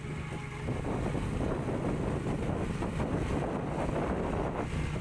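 Small motorcycle riding along, its engine humming steadily. About half a second in, loud wind buffeting on the microphone takes over and stays, drowning out the engine. There is a brief cut-out just after the start.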